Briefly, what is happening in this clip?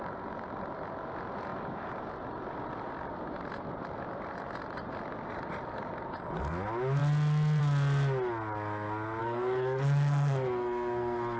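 Bixler 2 RC glider's brushless electric motor and pusher propeller, heard from a camera on board with wind rush over the airframe.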